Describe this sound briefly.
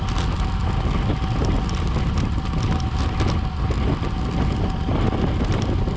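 Steady wind and road noise picked up by a camera mounted on a racing bicycle at race speed, with a faint steady high tone and scattered light clicks.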